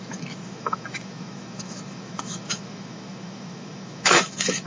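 Trading cards handled by hand: faint rustles and light taps as the cards slide against each other, then one sharp snap about four seconds in, followed by a few softer clicks.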